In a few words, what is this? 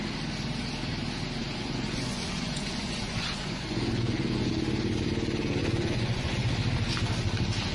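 engine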